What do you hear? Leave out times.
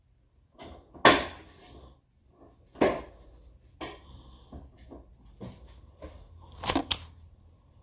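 A handful of sharp knocks and clatters from a bowl being handled and tipped to pour out slime.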